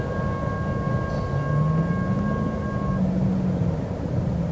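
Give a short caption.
Low rumble of a freight train moving away.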